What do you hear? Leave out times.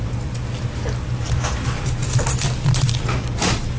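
A few light clicks and taps as baseball cards and a rigid plastic card holder are handled and set down on a desk mat.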